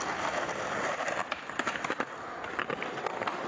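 Skateboard wheels rolling over concrete pavement: a steady rough rumble with many sharp clicks scattered through it.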